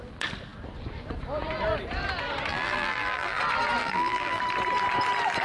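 Metal baseball bat hitting a pitched ball with one sharp crack, followed by spectators shouting and cheering that builds over the next few seconds, one voice holding a long call near the end.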